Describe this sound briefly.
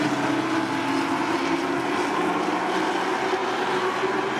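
A pack of short-track stock-body race trucks' engines running at speed around the oval, several engines blending into one steady drone.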